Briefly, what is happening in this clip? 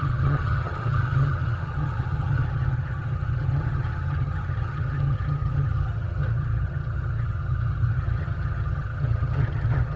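BMW R1200GS Adventure's flat-twin boxer engine running steadily under load, pulling the bike uphill on a rough gravel track.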